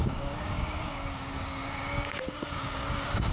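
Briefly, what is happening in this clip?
Small nitro glow-fuel engine of an RC snowmobile running at a steady pitch.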